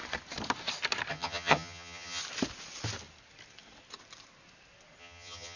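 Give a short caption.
Irregular clicks, knocks and clatter of objects being handled.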